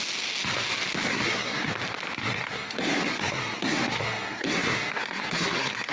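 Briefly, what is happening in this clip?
Aerial fireworks shells bursting overhead.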